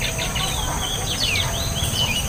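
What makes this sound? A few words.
bird calls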